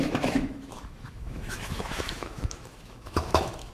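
Compost being scooped and tipped into a terracotta pot with a hand scoop: soft rustling of soil with scattered taps and clicks.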